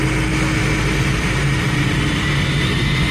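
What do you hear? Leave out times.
Ilyushin Il-76TD freighter at close range during pushback: a steady turbine whine over a low rumble.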